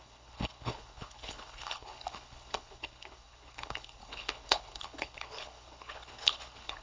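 Close-miked chewing of a mouthful of fried chicken sandwich: irregular wet mouth clicks and smacks. They start after about a second of quiet, and a few sharper clicks stand out.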